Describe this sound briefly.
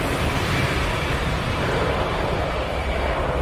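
Jet airliner's engines running as it moves along the runway: a steady, loud low rumble.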